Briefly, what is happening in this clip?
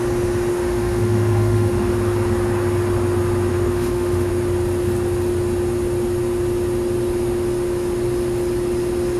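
Steady machine hum with one constant droning tone, over an even background noise.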